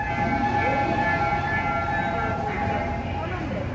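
A Seoul Subway Line 5 train pulling into the station, sounding a steady multi-tone horn for about two and a half seconds, starting half a second in, over the low rumble of the approaching train.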